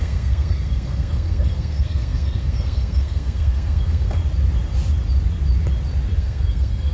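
Small birds chirping, with short high notes repeating many times, over a steady low background rumble.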